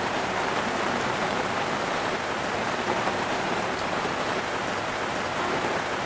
Unnamed Road, Tinos, Greece - Rain
Listening to the rain fall on the village of Volax. Recorded with Zoom by the soundscape team of E.K.P.A. university for KINONO Tinos Art Gathering.
26 July 2018, 13:00